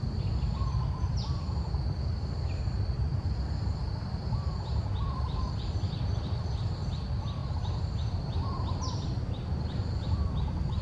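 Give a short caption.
Outdoor insect chorus, a steady high-pitched drone.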